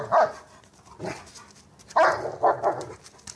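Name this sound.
dog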